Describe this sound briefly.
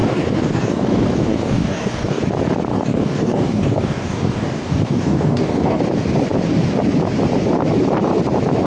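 Sea surf breaking and washing up the beach in a steady roar, with wind buffeting the microphone.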